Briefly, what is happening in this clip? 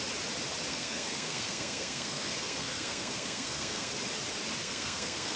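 Waterfall rushing steadily, brown foaming river water pouring over rock ledges.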